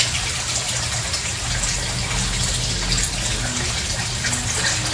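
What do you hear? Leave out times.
Water running and splashing steadily into a backyard koi pond, heard as a continuous splashy hiss.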